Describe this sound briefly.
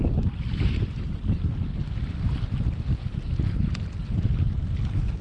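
Gusty wind buffeting the camera microphone in a heavy, uneven low rumble, over water washing against a sailing kayak's hull.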